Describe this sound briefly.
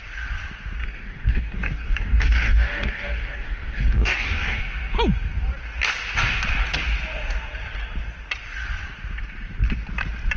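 Ice skate blades hissing and scraping over rink ice, broken by many sharp clacks of a hockey stick striking the puck and the ice. A low wind rumble sits underneath.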